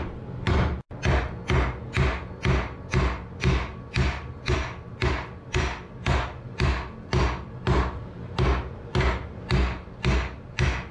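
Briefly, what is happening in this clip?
Hand hammer striking red-hot steel clamped in a leg vise.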